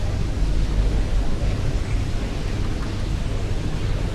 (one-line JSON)
{"title": "Perugia, Italy - quite recording in via dell'indipendenza", "date": "2014-05-23 13:03:00", "latitude": "43.11", "longitude": "12.39", "altitude": "462", "timezone": "Europe/Rome"}